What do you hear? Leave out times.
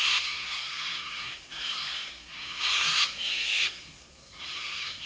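Harsh, screeching bird calls, repeated in pairs and short runs of loud squawks with brief gaps between them.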